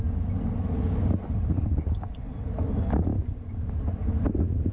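Wind rushing over the microphone of a bike-mounted action camera while riding at race speed, with a steady low rumble of road and tyre noise. A few sharp clicks come in the second half.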